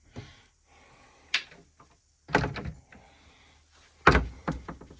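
Wooden cabin door of a small cruiser's toilet and shower compartment being handled and shut, giving a string of knocks and thumps, the loudest and deepest about four seconds in.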